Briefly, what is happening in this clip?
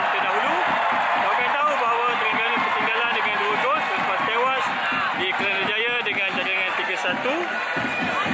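A man talking close to the microphone over the steady noise of a large stadium crowd of football supporters.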